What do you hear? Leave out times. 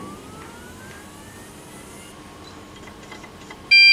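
QNAP TS-231 NAS starting up with two WD Red WD10EFRX 3.5-inch hard drives.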